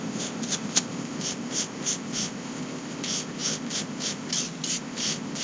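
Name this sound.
nail file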